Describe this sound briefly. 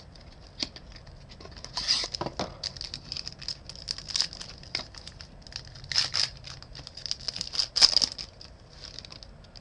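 Trading card pack being torn open and its wrapper crinkled, a run of short crackling tears that comes in bursts.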